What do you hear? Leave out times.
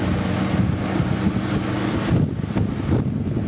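Holden Gemini sedans driving close by in a convoy, their engines running and accelerating, pitch rising and falling through the gears over steady road noise.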